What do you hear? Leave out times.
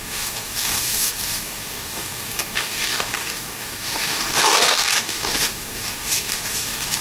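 Hands handling and unfolding cotton kitchen towels: soft, scattered fabric rustling.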